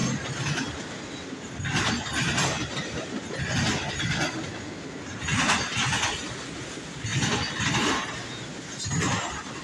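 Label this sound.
freight train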